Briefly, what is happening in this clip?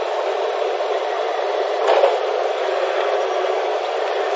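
Diesel engine of heavy construction machinery running steadily, with a few sharp knocks standing out over it.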